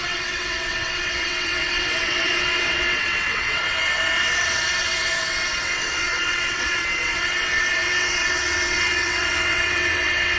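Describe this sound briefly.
E-flite Blade mSR micro RC helicopter's electric motors and rotors spinning up to speed.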